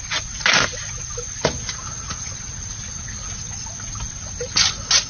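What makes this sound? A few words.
bamboo chopping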